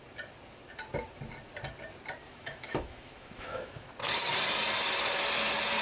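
Ryobi cordless drill running steadily, starting about three and a half seconds in, its bit turning through a hole in the model cylinder block to spot-mark the copper boiler beneath. A few light handling clicks come before it.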